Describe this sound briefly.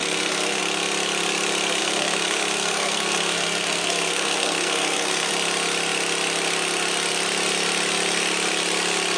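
Garden tractor engine idling steadily.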